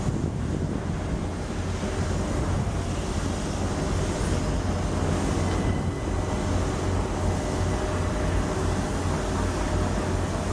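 Southern Class 377 Electrostar electric multiple unit moving through the station: a steady low hum and rumble with a faint steady whine.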